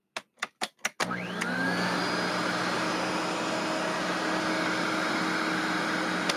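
Electrolux Epic 6500 SR canister vacuum motor, close to the microphone: a few clicks, then it switches on about a second in, spins up fast and runs steadily, then switches off with a click near the end and winds down with a falling whine. The owner says the motor is starting to have bearing issues and to show signs of wear.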